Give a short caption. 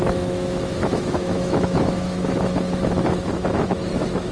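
Kawasaki ZX-6R (636) inline-four engine running at a steady cruising speed, its note holding one pitch, with wind noise on the microphone.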